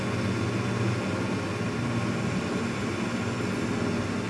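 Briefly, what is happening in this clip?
Rubber-processing machinery, a two-roll rubber mill and a kneader, running with a steady mechanical drone and hum.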